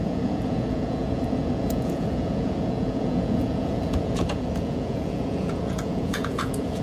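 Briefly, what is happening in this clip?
Steady low rumbling noise, like a machine or fan running, with a scattered handful of light clicks from small plastic mouse parts and metal forceps being handled.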